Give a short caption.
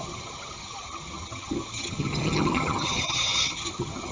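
Scuba diver breathing through a regulator underwater.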